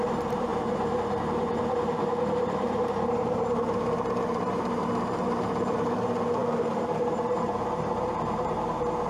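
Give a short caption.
Old Zanussi front-loading washing machine running its spin cycle with a steady hum, its cabinet vibrating hard.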